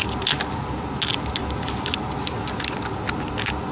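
Small sharp clicks and taps from an N scale model steam locomotive being handled and set onto the track by fingers, plastic and metal wheels knocking on the rails. The clicks come irregularly, loudest about half a second in and again a little over a second in, over a steady low room hum.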